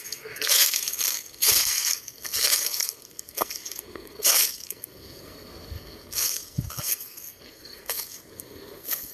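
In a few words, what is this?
footsteps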